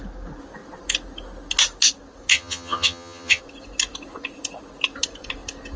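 Light, irregular clicks and ticks as a long screw is turned by hand into a 3D-printed plastic part, the thin driver and screw tapping and catching against the plastic; the two loudest clicks come about one and a half seconds in.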